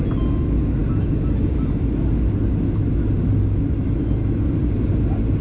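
Airliner cabin noise during the descent to land: a steady low rumble of the jet engines and the airflow over the fuselage, heard from a window seat. A faint high whine sounds briefly about three seconds in.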